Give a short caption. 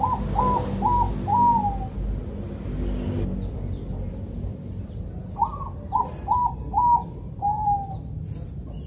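Caged Bangkok-type zebra dove (perkutut) cooing: four phrases of rapid, evenly spaced notes, the longer phrases with about a dozen notes, each ending on a lower, drawn-out note. Faint chirps of other small birds sound in the background.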